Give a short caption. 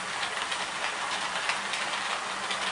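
HO-scale model trains running on the layout's track: a faint, steady whir of small motors and wheels on the rails, with light rapid ticking over the rail joints.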